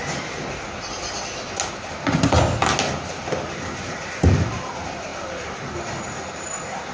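Kitchen handling sounds on a stone countertop: a quick run of knocks about two seconds in, then a single heavy thud about a second and a half later, as containers and utensils are picked up and set down.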